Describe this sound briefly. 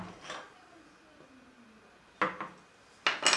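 Wooden dowel rods and 3D-printed plastic parts knocking and clattering against each other and the wooden workbench as they are handled. The sharp clicks and knocks come in several quick bunches with short quiet gaps between.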